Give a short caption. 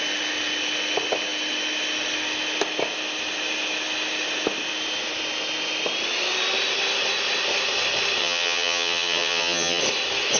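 Electric hand mixer running steadily, its beaters whisking eggs in a glass bowl.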